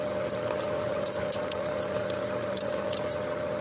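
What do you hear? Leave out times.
Baby roof rat gnawing and crunching a small snack.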